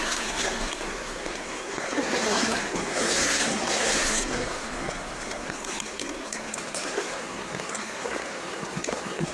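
Creek water running, with a louder stretch of splashing from about two to four and a half seconds in as a trout is landed in a landing net. A few light clicks and taps of handling follow.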